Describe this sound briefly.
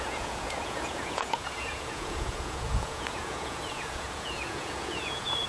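Outdoor pasture ambience of birds chirping.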